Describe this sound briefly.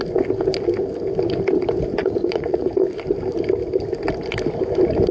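Underwater ambience heard through a camera's waterproof housing: a steady muffled water rush with frequent irregular sharp clicks and pops.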